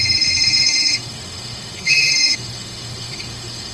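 Crickets trilling at night: a loud, rapidly pulsed high trill that stops about a second in and returns briefly near two seconds, with fainter chirping carrying on underneath.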